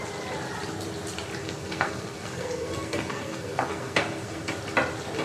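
Thick tomato gravy sizzling and bubbling in a metal karahi over a gas flame. From about two seconds in, a spatula clicks and scrapes several times against a plate and the pan as fried chicken pieces are pushed into the gravy.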